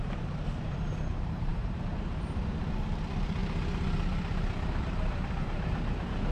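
City street traffic: a steady low rumble of cars in a jam, with no single vehicle standing out.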